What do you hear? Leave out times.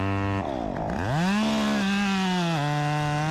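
Gas top-handle chainsaw revving and cutting through a palm's dead fronds and fibre.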